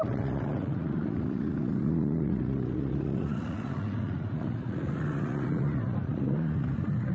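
Several motorcycles pulling away and riding past one after another, engines running with rises in pitch as they rev. At the very start a dog barks three times in quick succession.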